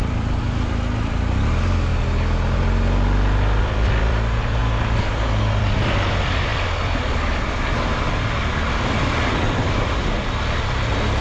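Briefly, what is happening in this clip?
Motorcycle riding downhill, its engine running with the pitch rising and falling, under a steady rush of wind noise.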